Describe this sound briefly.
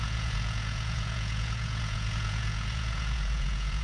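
Tecnam P92 light aircraft's piston engine and propeller running at low power through the landing rollout.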